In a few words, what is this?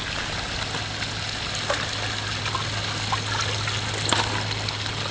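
water splashing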